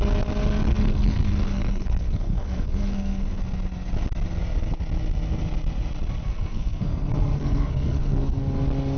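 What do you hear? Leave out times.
1967 Datsun 2000 roadster's four-cylinder race engine at racing speed, heard from the open cockpit.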